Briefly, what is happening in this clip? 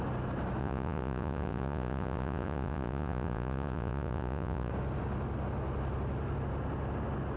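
Tractor-trailer cruising down a highway: a steady drone of engine and road noise.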